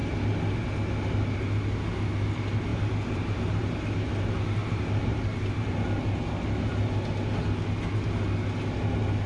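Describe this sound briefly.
John Deere 7400 tractor's diesel engine running at a steady working speed under load, driving a John Deere 346 small square baler as it picks up hay: a steady low drone with a faint high whine.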